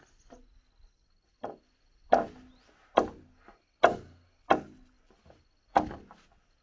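Green bamboo pole being chopped with a blade: about six sharp strokes roughly a second apart, each ringing briefly.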